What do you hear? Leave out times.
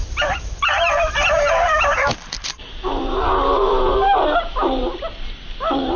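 A pack of rabbit hounds baying in repeated bursts as they run a rabbit's track.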